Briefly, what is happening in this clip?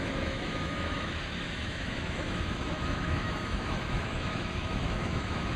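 Boeing CH-47 Chinook helicopter warming up on the ground, its twin turboshaft engines running and both tandem rotors turning: a steady, dense rush of noise with a faint high whine.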